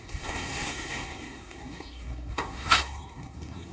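A woven sack rustling as it is handled, then a metal shovel scraping into a pile of sand and gravel, with two short, sharp scrapes about two and a half and three seconds in.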